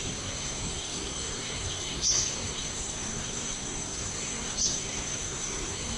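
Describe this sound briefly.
A steady high-pitched insect drone.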